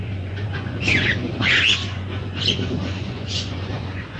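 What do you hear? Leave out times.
Crows cawing again and again among the calls of other birds.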